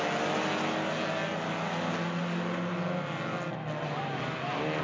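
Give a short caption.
A field of front-wheel-drive stock cars racing on a short oval track, several engines running hard at once with their pitches rising and falling as the cars pass.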